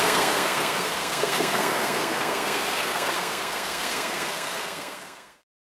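Steady rush of ocean surf that fades in, holds, and fades away near the end.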